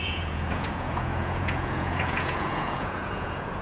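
Low, steady hum of a motor vehicle engine running in the street, easing off a little near the end, with a few faint clicks over it.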